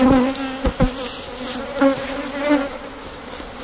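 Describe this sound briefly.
Honeybees buzzing around an opened hive, a steady hum. A couple of sharp knocks from hive equipment being handled.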